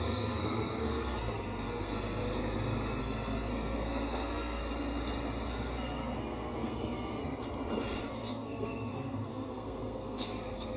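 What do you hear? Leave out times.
Cabin noise of a NefAZ 5299 city bus on the move: the diesel engine drones low, and whining tones glide up and down as the bus changes speed.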